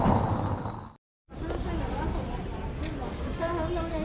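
City street ambience: traffic noise, cut off abruptly by a brief silence about a second in, then street noise with faint voices of passers-by near the end.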